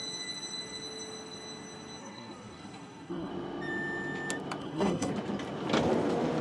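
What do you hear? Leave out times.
Northern Class 333 electric train pulling into the platform.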